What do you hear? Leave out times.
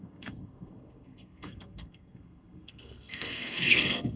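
Handling noise from fitting a metal autovent opener bracket to a wooden batten on a greenhouse window.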